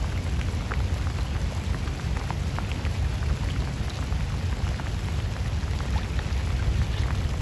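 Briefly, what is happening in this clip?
Light rain falling on a river's surface and the bankside grass: a steady patter of many small drop ticks, over a steady low rumble.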